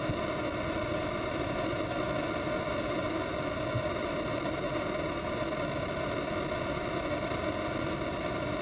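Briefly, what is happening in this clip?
Steady droning background noise that does not change.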